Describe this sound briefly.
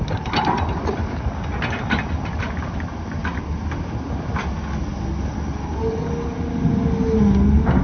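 Hydraulic excavator at work: the diesel engine runs steadily under scattered metallic clanks and knocks.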